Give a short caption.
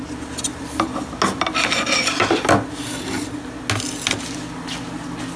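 A stainless-steel mesh strainer holding tomatoes and lettuce being handled and set down on a wooden cutting board.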